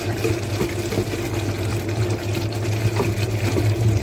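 Potatoes and fenugreek cooking in a clay pot, with a bubbling, watery sizzle and a few soft knocks of a wooden spoon against the pot, over a steady low hum.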